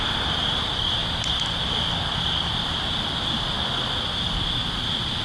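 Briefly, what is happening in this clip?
Crickets chirping steadily in one continuous high band, over a low rumble.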